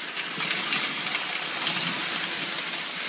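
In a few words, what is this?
model train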